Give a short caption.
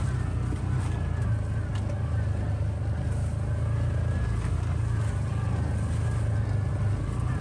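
Side-by-side UTV engine and drivetrain running steadily under way, a loud constant low drone with wind noise.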